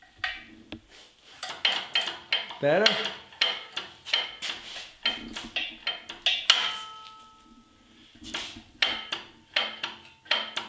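Irregular metallic clicks and clanks of hand tools working on steel lift parts, two or three a second. About seven seconds in, one clank rings on briefly.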